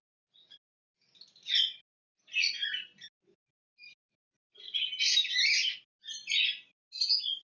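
Budgerigars chirping in a run of short, high-pitched bursts, with the longest and loudest burst about four and a half to five and a half seconds in.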